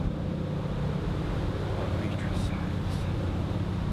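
A steady low hum with a rumble beneath it, unchanging throughout.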